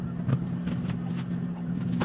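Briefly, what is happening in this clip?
Plastic grocery packaging crinkling and rustling, with small knocks and taps as packs and jars are handled and set down on a table, over a steady low hum.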